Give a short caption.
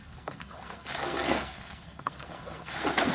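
A steady engine hum that slowly fades away.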